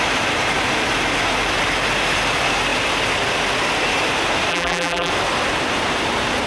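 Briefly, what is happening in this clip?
Heavy diesel truck engine idling, a steady low running sound with a constant hiss over it.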